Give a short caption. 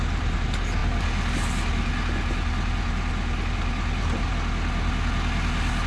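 A vehicle engine idling steadily, a low even hum.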